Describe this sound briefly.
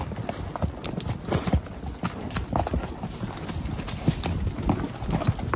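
Hooves of horses walking along a dirt trail: a steady, uneven run of clops and knocks.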